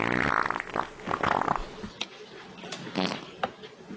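A loud, buzzy fart noise that starts suddenly and lasts under a second, followed by a few shorter sputtering spurts.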